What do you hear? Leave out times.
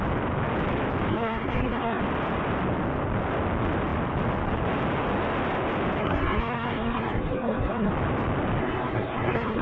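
Wind and road rush on the microphone of a camera riding on a moving motorcycle: a loud, even, unbroken rushing noise with no distinct engine note.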